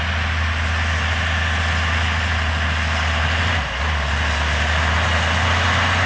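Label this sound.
tractor engine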